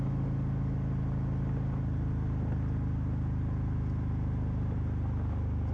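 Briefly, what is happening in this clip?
Motorcycle engine running steadily at highway cruising speed under loud, constant wind and road noise.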